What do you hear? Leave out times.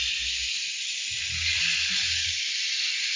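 Water spraying in a steady hiss from a hose spray nozzle, the jet striking plastic toy trucks and washing mud off them.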